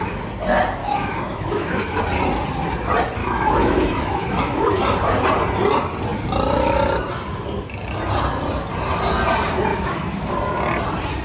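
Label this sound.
pig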